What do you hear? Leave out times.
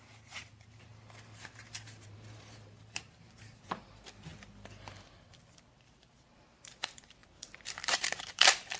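Baseball card pack wrapper torn open by hand and crumpled.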